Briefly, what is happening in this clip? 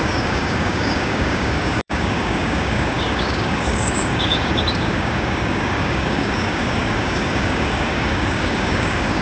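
A looped outdoor ambience track: a steady rushing noise with a few short, high bird chirps.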